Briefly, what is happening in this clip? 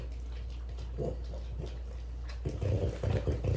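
Two French bulldogs licking sticky peanut butter off metal spoons.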